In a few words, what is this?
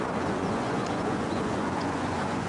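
outdoor ambience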